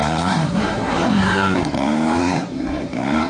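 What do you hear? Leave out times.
Engine and propeller of a 30% scale Extra aerobatic model plane, its pitch sweeping up and down again and again as it throttles and swoops past through aerobatic manoeuvres.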